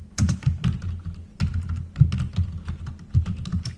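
Computer keyboard typing: a run of uneven keystrokes.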